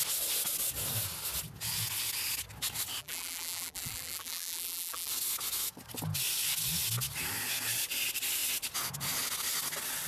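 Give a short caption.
Wooden spoon sanded by hand, its bowl rubbed back and forth on an abrasive mesh.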